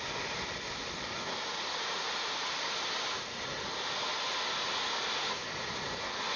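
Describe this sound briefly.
Crude oil escaping as gas under pressure from a leak in a buried oil pipeline: a loud, steady hissing rush.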